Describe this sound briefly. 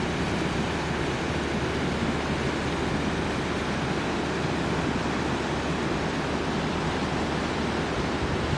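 River water rushing over rapids and shallows: a steady, even rush of white water.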